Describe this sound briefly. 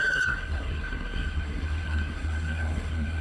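Semi-truck driving, a loud steady low rumble of engine and wind on the truck-mounted microphone.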